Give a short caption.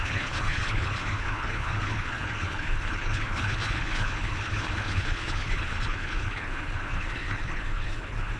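Wind rumbling on the camera microphone of a moving bicycle, over the steady hiss of expressway traffic running alongside the path. A few faint, short high chirps come and go.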